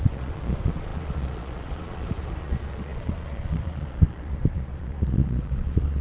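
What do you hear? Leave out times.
A steady low vehicle hum outdoors, with scattered low thumps of wind or handling on the microphone.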